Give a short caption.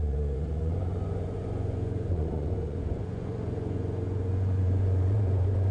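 Exhaust of a Subaru SK5 Forester's 1.8-litre turbocharged flat-four through an STI performance muffler, tuned for an unequal-length boxer sound, on hard laps. The revs rise and fall repeatedly with short quieter lifts off the throttle.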